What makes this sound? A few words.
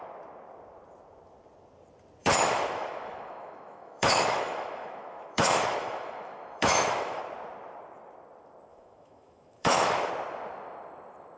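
pistol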